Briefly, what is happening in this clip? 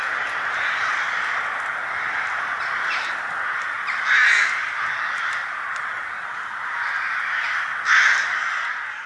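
A large flock of crows cawing together in a steady, continuous din.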